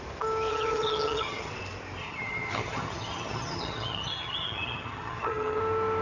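Telephone ringback tone heard through a phone's earpiece: two steady one-second beeps about five seconds apart, the sign that the called phone is ringing and has not been answered. Birds chirp faintly between the beeps.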